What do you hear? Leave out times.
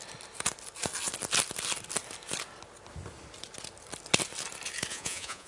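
Shallots being peeled by hand with a small knife: the papery skins tear and crackle with scattered soft clicks.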